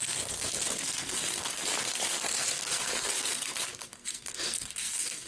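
Small clear plastic bags of diamond-painting drills crinkling as they are picked up and sorted by hand. Dense, continuous crinkling that thins into scattered crackles with short gaps in the last couple of seconds.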